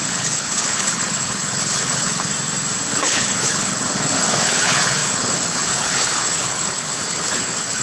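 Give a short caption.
Steady outdoor background noise: an even hiss with a low hum and a thin, constant high-pitched tone.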